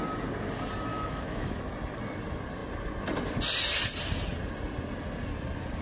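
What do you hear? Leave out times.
Garbage truck with a Curotto-Can automated arm emptying a yard-waste cart: the diesel engine revs as it pulls up.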